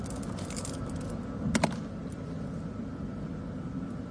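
Light clicks of a thin metal tool and loose conch pearls tapping against each other on a felt pad: a scatter of faint clicks in the first second and a short cluster of louder clicks a little under two seconds in.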